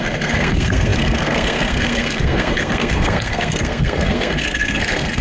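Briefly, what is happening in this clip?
Mountain bike being ridden over a dirt trail: wind buffeting the camera microphone and the bike rattling over the bumps, with scattered sharp clicks and knocks, louder in stretches where the trail is rougher.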